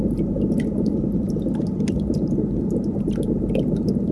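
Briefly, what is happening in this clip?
Steady low hum and rumble, with many small scattered clicks and crackles.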